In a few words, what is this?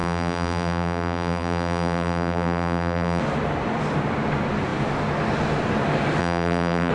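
jet engine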